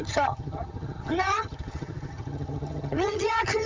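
Off-road motorcycle engines running on the move. A high engine note falls, then rises in pitch twice in the first second and a half, gives way to a low, uneven chugging for about a second and a half, and comes back near the end.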